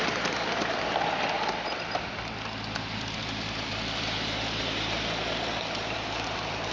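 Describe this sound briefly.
Live-steam gauge G model of a Saxon VII K narrow-gauge tank locomotive running: a steady hiss of steam with many small ticks from the wheels on the track, over a low steady hum.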